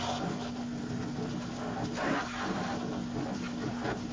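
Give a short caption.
Garden hose spray hitting and splashing off the sooty metal walls inside an electric smoker cabinet, rinsing it out, in uneven surges as the stream is swept about.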